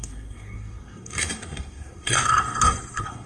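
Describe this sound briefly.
Kitchen knife cutting mandarins and knocking on a wooden cutting board, with metal clinks and clatter from a stainless-steel lever-press citrus juicer as mandarin halves are loaded and pressed.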